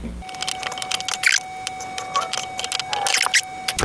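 Light handling sounds of a cord being tied around a small cardboard rocket body tube: scattered small clicks and rustles, with two louder rustles about one and a half seconds in and near the end.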